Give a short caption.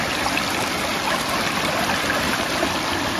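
Shallow stream water running over rocks, a steady rushing without break.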